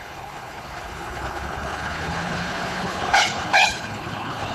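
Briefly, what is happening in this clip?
Truck engine running and growing louder as the truck draws near.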